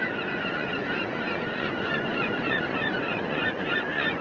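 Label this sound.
bird flock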